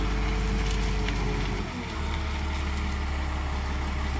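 Engine of a marina boat hoist running steadily as it lowers a boat. About two seconds in its note changes, with a brief dip in level, and it settles into a steady low drone.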